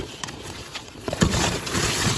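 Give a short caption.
A knife cutting a wild mushroom's stem free at the soil, with gloved hands disturbing dry leaf litter.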